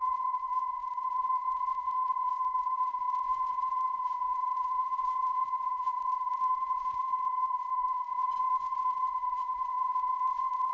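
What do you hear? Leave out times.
Steady sine test tone from the maximum-level band of a 1988 Electrecord stereo test LP, played back from the vinyl.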